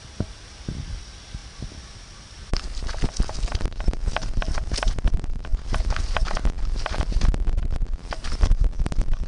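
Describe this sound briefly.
Rumbling, crackling handling noise on a handheld camera's microphone, with footsteps on a gravel path, carried at a brisk walk.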